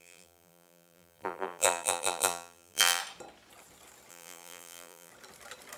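Metal balloon whisk beating cornflour into a wet marinade in a glass bowl: about a second in, quick clinking strokes against the glass, about five a second for two seconds, then softer steady whisking through the thickening mixture.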